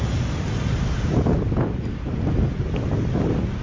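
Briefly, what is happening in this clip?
Wind rushing over the microphone of a camera riding on a moving bicycle, a steady low rumble, mixed with the sound of city street traffic.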